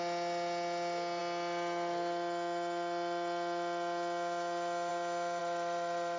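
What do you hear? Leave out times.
Milling machine's end mill cutting a metal plate: a steady, ringing whine of spindle and cutter.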